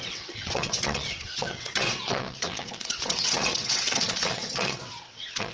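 Wooden pestle pounding shredded green papaya in a clay mortar for som tam: dull knocks about twice a second, some louder than others.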